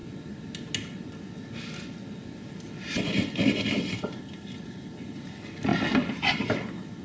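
Small metal hand tools being handled and put down: a couple of light clicks about half a second in, then two short spells of scraping and clinking, around two and a half seconds in and again around five and a half seconds in.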